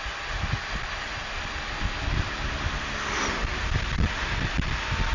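Wind rush and road noise from a Can-Am Spyder three-wheeler at cruising speed, heard through a helmet-mounted camera, with gusty buffeting thumps throughout. About three seconds in, an oncoming vehicle passes with a brief falling whoosh.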